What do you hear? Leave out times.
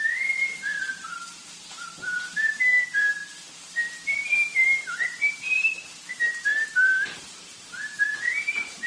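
A person whistling a tune: short gliding notes rising and falling in repeated phrases, over a faint steady low hum.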